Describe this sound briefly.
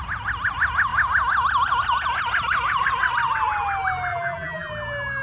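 Police sirens of a motorcade's escort passing.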